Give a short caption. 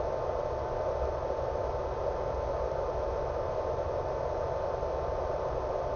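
Steady static hiss from an analog 1.3 GHz FPV video link's audio channel, with a constant thin whine just under 1 kHz and a low hum beneath it.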